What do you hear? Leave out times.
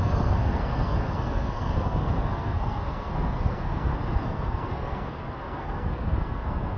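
Wind rushing over a GoPro camera's microphone as a high-altitude balloon payload climbs.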